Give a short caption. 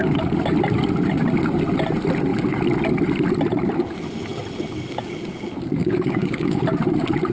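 Scuba regulator exhaust bubbles heard underwater.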